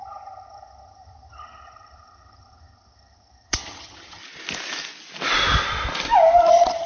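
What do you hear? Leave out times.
A pack of hunting hounds baying in the distance, many voices overlapping and wavering, as they run a deer.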